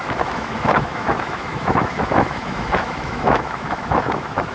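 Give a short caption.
Bus running along a hill road, heard from inside at an open window: steady road and wind noise with many irregular knocks and rattles from the body.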